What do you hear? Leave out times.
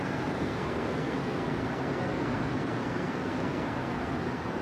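Montreal Metro MR-73 rubber-tyred subway train running along an underground station platform.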